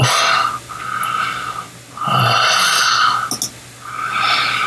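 A man breathing slowly and heavily close to the microphone: several long sighing breaths in and out. About three and a half seconds in there are a couple of quick mouse clicks.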